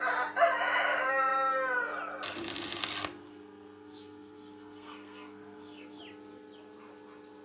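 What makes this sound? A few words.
rooster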